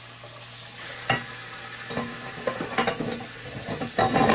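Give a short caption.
Food sizzling in a hot frying pan.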